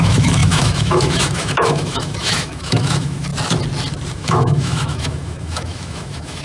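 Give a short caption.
Hands pressing and rubbing a freshly glued foam panel into place inside a steel gun cabinet: soft, irregular rubbing and scratching, with a few short light knocks.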